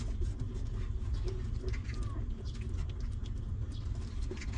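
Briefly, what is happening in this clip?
Newborn puppies suckling at their mother dog's teats: many small wet clicks and smacks with occasional short squeaks, over a steady low rumble.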